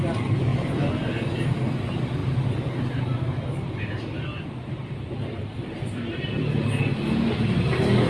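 Indistinct voices of people talking over a steady low rumble of vehicle engines from nearby road traffic. The rumble dips briefly around the middle.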